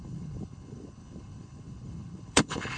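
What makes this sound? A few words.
rifle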